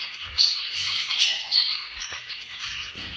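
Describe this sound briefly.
Small caged pet birds chirping and twittering without pause.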